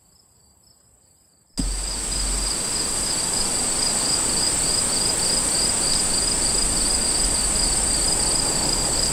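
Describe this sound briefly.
Insect chorus at a field edge.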